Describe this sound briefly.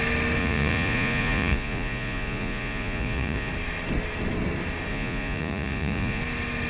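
Electric motor and propeller of a GWS Slow Stick RC plane whining steadily, heard from a camera mounted on the plane, over wind rushing past the microphone.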